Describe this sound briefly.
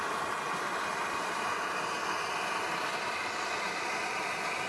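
Kovea Booster +1 multifuel camping stove burning with a steady hiss under a pot of water.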